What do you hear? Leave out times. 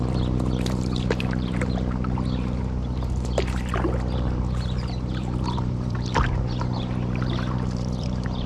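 Stand-up paddle board paddle working calm river water: irregular small splashes and drips as the blade dips and lifts. Under them runs a steady low hum.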